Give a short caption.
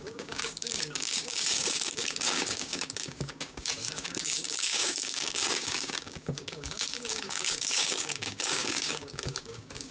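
Foil wrappers of Panini Contenders football card packs crinkling and tearing as the packs are ripped open and the cards pulled out by hand, in irregular bursts.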